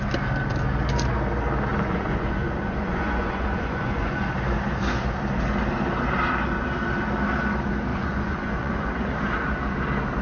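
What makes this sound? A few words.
traffic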